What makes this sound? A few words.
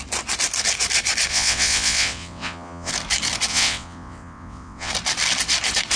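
sandpaper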